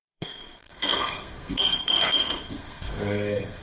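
Forks clinking and scraping on ceramic plates while eating, with two sharp ringing clinks about a second and a half and two seconds in. The sound cuts in suddenly after a moment of silence.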